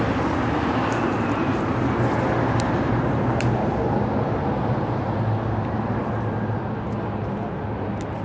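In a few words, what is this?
traffic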